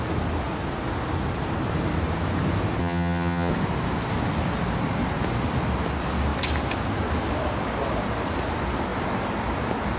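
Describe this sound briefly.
Steady low rumble of city traffic.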